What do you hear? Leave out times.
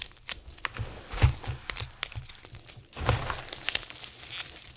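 Hands crushing and crumbling handfuls of reformed gym chalk: a dense, irregular crackling crunch.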